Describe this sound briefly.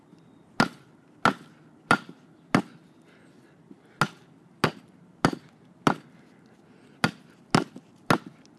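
Schrade SCHF1 fixed-blade knife chopping into hard, dead wood.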